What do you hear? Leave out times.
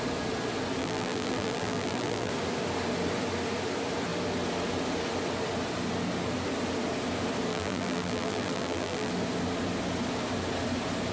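Tunnel car wash dryer blowers running, a loud, steady rush of air.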